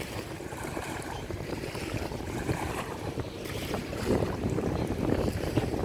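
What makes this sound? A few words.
wind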